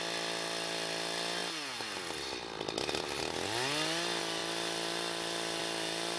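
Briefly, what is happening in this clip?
Two-stroke Echo chainsaw running at high revs while sawing through a maple burl.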